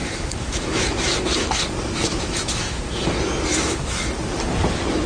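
Hands rubbing a sheet of paper resist down onto a slip-covered clay plate, in many short, irregular scratchy strokes.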